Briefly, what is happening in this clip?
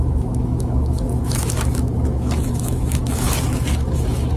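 Plastic wrap crinkling and rustling in short, scattered bursts as it is handled and pressed against the face, over a steady low hum.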